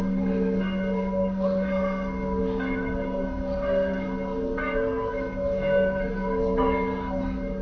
Berlin, Reuterplatz, church bells - berlin, reuterplatz, church bells
Standing at a children playground on a winter sunday at noon. The sounds of church bells - first from the Christophorus church nearby then followed by Nicodemus church in the distance. In the background the sounds of children playing and the city traffic.
soundmap d - social ambiences and topographic field recordings
Berlin, Germany, December 2011